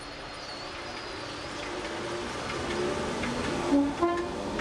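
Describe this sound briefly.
Class 313 electric multiple unit pulling away from the platform, its running noise and motor hum growing louder as it gathers speed.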